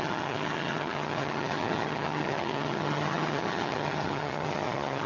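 Steady road traffic noise: engines and tyres of passing cars and buses, a continuous roar at fairly high level.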